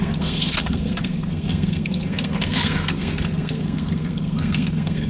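Small splashes, drips and ticks of water in a fish tub, stirred by a hand, over a steady low machine hum.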